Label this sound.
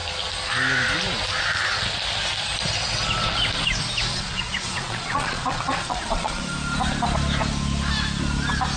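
chicken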